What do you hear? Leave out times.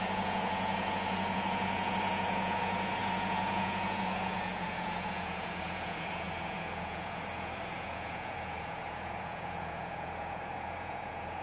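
Norfolk Southern diesel locomotives running as they roll slowly past, a steady engine drone with a held hum.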